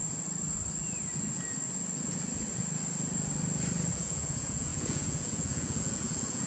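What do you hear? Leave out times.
Steady high-pitched drone of insects.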